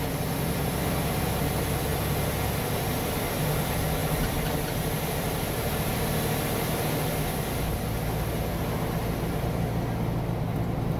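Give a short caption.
Scania N94UD double-decker bus's five-cylinder diesel engine running, heard from inside the passenger saloon as a steady low drone over body and road noise.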